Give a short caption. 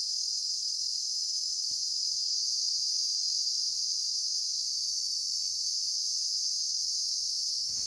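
A steady, high-pitched chorus of insects.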